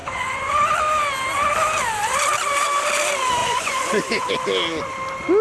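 Electric RC mono hull boat running fast across the water, its motor and propeller giving a steady high whine that wavers in pitch and dips briefly midway. Near the end a sudden, much louder held tone comes in, falling slowly in pitch.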